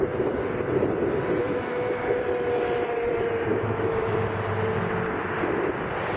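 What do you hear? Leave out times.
Embraer E-175 jet's twin turbofan engines running at taxi power as it turns onto the runway.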